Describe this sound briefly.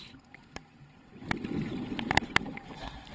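Scuba diver breathing through a regulator underwater.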